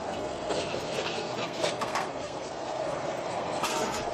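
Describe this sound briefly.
Metal ladle scraping and clanking against a steel wok as fried rice is stir-fried, with a few sharper clanks. Under it runs the steady noise of the gas wok burner and the frying.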